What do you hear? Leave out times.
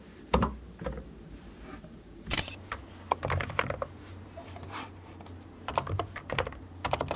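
Typing on a computer keyboard.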